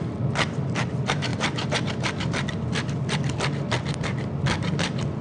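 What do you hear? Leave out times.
Hand-held pepper mill being twisted, grinding peppercorns.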